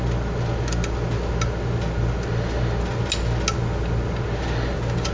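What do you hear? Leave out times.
Light, irregular metal clicks of an Allen key turning a bolt into the steel receiver of a Saiga 12 shotgun.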